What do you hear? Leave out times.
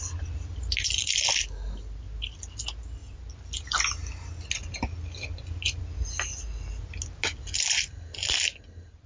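Slime being squeezed through a hand-held garlic press: a series of short squishes, about eight louder ones spread out, with quieter small clicks and ticks of the press and slime between.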